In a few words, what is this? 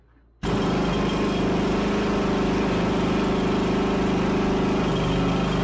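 jackhammer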